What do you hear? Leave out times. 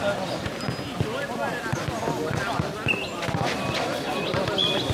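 Futnet ball being kicked and bouncing on a clay court: a string of irregular sharp thuds, with voices in the background.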